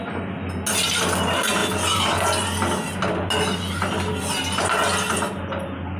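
Hot oil in a kadai sizzling as pieces of marinated rohu fish go in: three bursts of sizzling that start about a half, three and four seconds in, each fading away.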